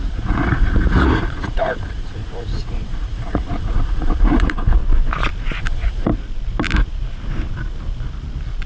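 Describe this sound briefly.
Several sharp knocks and handling noises in a metal boat.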